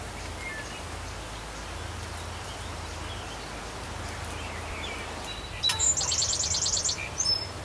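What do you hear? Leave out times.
Wild birds calling over faint outdoor ambience.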